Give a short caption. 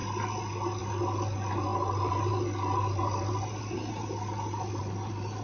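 JCB 3DX backhoe loader's diesel engine running steadily under work.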